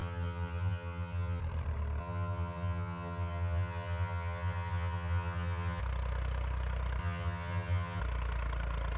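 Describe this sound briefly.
IMT 542 tractor's three-cylinder diesel engine running steadily under load while pulling a plough through the soil, its note shifting a few times.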